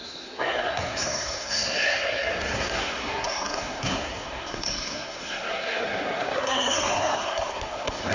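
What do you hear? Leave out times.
Indoor futsal match in a large sports hall: players' indistinct shouts and calls to each other, with the ball thudding as it is kicked and bounced on the hard floor, all echoing in the hall.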